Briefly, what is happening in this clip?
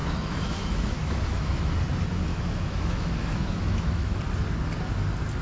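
Road traffic noise with a vehicle engine's steady low rumble close by.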